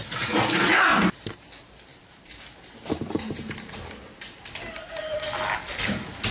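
A dog whimpering and yelping, loudest in the first second, then fainter and more broken.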